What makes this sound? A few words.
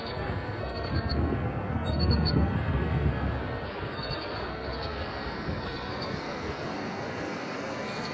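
surf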